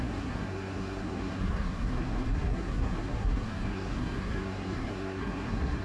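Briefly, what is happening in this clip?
Paddlewheel aerators running on a shrimp pond: the steady hum of their motors over the churning splash of the paddles in the water.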